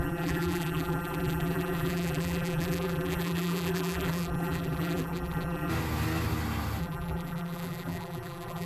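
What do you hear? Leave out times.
Vintage two-stroke snowmobile engine running while riding.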